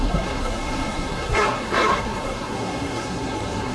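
A vehicle horn toots twice in quick succession, two short notes about one and a half seconds in, over a steady background hiss.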